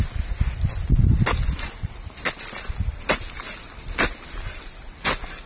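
Spade blade chopping into a clod of soil and elecampane roots: five sharp strikes about a second apart.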